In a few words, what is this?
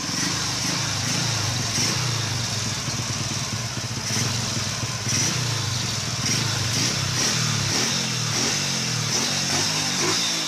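motorcycle engine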